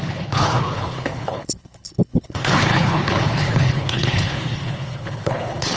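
Hissy old VHS recording of a gymnasium with a few sharp knocks on the hardwood court floor. The sound drops out to near silence for about a second, about one and a half seconds in.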